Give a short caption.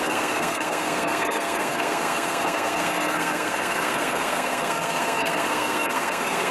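Helicopter turbine engines and rotor in flight: a steady loud rush with a constant high whine.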